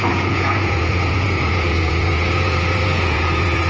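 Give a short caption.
Komatsu hydraulic excavator's diesel engine running steadily under load, a constant low hum with a few faint knocks from the work.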